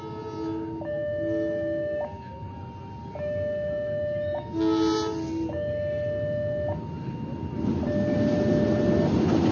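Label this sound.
crossing alarm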